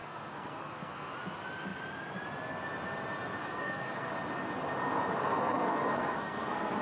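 Airbus A320 jet engines spooling up for takeoff: a whine rises in pitch over the first few seconds and then holds steady over the engine roar, which swells to its loudest about five to six seconds in.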